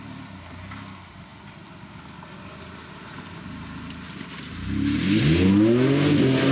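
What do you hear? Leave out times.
Off-road 4x4 truck's engine at low revs.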